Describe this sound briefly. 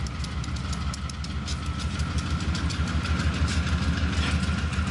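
Freight train passing close by.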